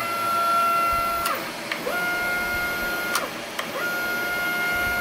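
Stepper motors of an LR3 Lowrider CNC whining as the gantry is jogged along the X axis three times, each move rising in pitch as it speeds up, holding a steady tone, then falling as it stops, with short pauses between moves.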